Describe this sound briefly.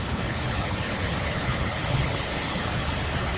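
Power cable production line machines running steadily.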